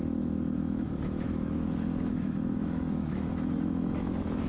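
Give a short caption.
Dirt bike engine running under way, heard on board the bike, its pitch rising and falling with the throttle, with the odd knock from the rough track.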